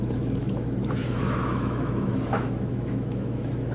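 A metal spoon stirring and scooping oatmeal in a ceramic bowl, with two faint clicks of the spoon against the bowl, over a steady low hum.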